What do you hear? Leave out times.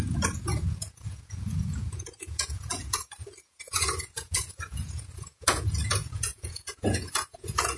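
Raindrops falling on a hard surface close to the microphone, giving an irregular patter of sharp drips and ticks. Under them, distant thunder rolls as low rumbles.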